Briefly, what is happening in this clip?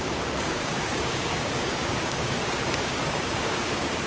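Steady, even rush of a flowing mountain stream.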